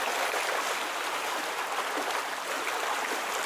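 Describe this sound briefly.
Steady running water, a continuous rushing and trickling like a stream, swelling and easing only slightly.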